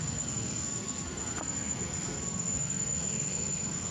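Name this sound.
insect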